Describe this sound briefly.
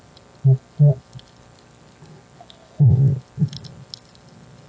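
Underwater sound heard through the camera housing during a night dive: a few short, muffled low thuds and bubbling bursts.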